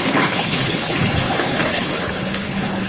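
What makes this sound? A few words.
waves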